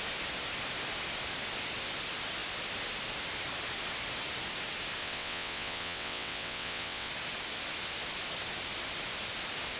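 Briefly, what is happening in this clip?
Loud, steady hiss of static noise, even and unbroken, with no motor tone or voice to be heard in it.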